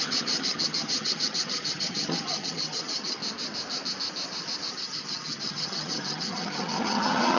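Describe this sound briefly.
Cicadas in the pine trees singing a steady, rapidly pulsing high buzz over faint road traffic.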